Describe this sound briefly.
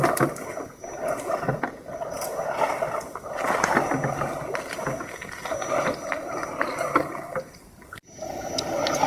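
Electric motor and gear drivetrain of a 1/10-scale Axial SCX10 rock crawler whining as it crawls over dirt, gravel and rocks, swelling and easing with the throttle.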